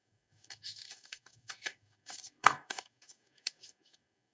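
Small handling noises at a desk: a quick, irregular run of rustles, scrapes and clicks, with one sharp knock about two and a half seconds in.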